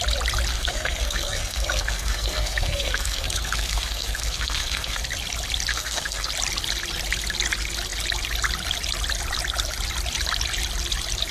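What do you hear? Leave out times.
Water spilling over a small concrete weir in a stream, a steady splashing rush of falling water.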